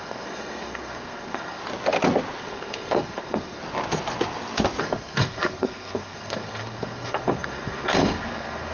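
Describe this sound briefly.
Citroen Berlingo's door and bonnet release being worked.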